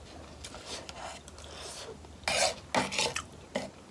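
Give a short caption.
Eating utensils clicking and scraping against a bowl as ramen noodles are stirred and picked up, in irregular light knocks with a few longer scrapes.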